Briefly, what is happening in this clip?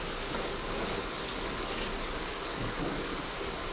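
Steady low rumbling room noise with a faint hum, with brief, faint murmurs of voices now and then.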